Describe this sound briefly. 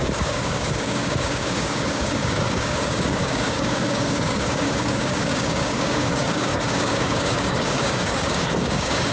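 CLAAS Lexion 530 combine harvester working through spring barley, its engine and threshing machinery running under load.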